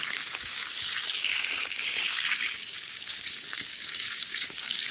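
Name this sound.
water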